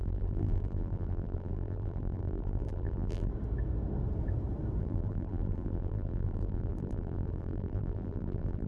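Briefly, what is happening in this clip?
Steady low road and engine rumble of a car cruising on an expressway.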